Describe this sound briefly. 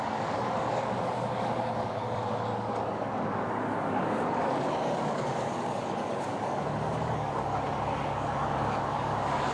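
Union Pacific diesel freight locomotive approaching, a steady engine drone over a continuous rushing rumble.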